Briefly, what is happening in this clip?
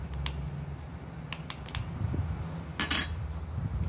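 A spoon clicking and scraping against a ceramic ramekin as mayonnaise is scooped out into a glass salad bowl.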